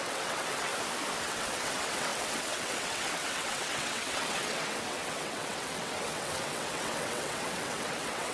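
Surf washing over shallow water at the shoreline: a steady, even rush of foaming water.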